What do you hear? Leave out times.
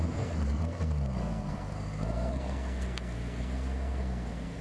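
4x4 engines revving up and down as the vehicles push through deep water.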